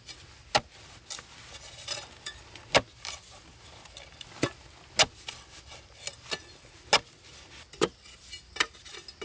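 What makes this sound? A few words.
wood chopping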